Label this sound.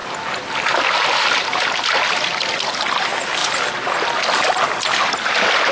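water splashing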